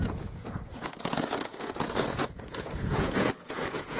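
Plastic-wrapped packaging crinkling and rustling in irregular bursts as it is handled and pulled open.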